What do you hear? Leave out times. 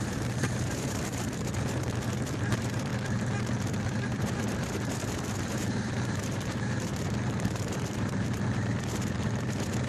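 Steady engine drone and road noise of vehicles travelling at cruising speed, with cruiser motorcycles riding close alongside. The sound stays even, with no revving or gear changes.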